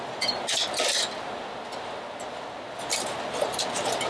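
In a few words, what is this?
artificial leaves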